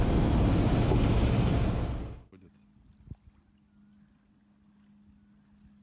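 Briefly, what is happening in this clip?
Airliner engine noise at the open cabin door and boarding stairs.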